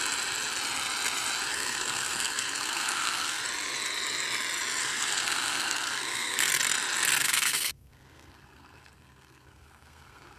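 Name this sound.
aerosol can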